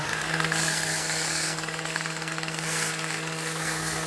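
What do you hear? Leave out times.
Handheld cut-off saw (chop saw) cutting through a metal fence. Its motor speed sags several times as the blade bites and snaps back up between cuts.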